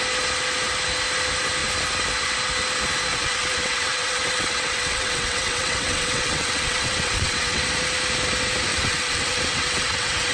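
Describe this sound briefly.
Makita DHP486 18V brushless cordless hammer drill boring through a steel tube with a twist bit.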